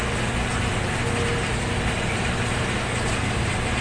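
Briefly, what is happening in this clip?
A steady low machine hum holding one pitch throughout, over a constant background rumble.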